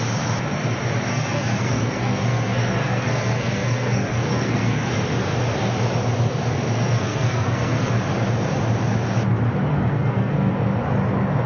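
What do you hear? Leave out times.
C-130 Hercules's four turboprop engines running steadily.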